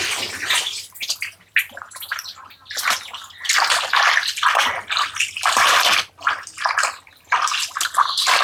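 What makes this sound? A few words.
water splashing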